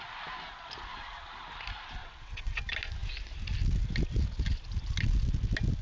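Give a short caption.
Many sandhill cranes calling together in a steady chorus, with a heavy low rumble of wind buffeting the microphone.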